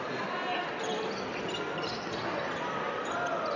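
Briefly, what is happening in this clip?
Arena sound of a basketball game: a ball being dribbled on a hardwood court, a few short high squeaks typical of sneakers on the floor, and a crowd murmur with indistinct voices.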